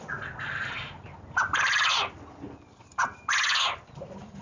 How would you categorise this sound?
Sound effects > Animals